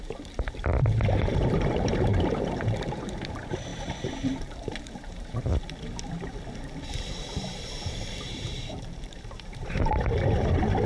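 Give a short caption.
Scuba diver breathing through a regulator underwater: a short high hiss of the inhale.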